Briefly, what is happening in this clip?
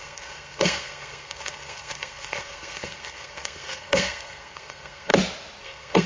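A Gransfors Bruks Outdoor Axe chopping down into a short piece of wood to split it. There are four sharp chops.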